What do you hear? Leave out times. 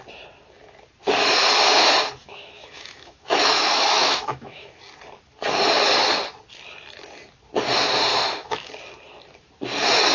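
A person blowing up a balloon by mouth.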